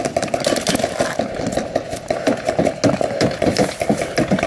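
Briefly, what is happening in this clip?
Paintball match on the field: paintball markers firing in clusters of sharp pops and clicks, over rustling and handling noise from the player's gear.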